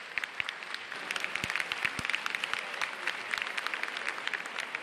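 Large audience applauding steadily: the dense patter of many hands clapping at once.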